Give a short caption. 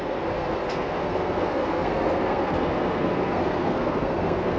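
Izuhakone Railway 1100 series electric train (ex-Seibu 701 series) running along the line, heard from the cab.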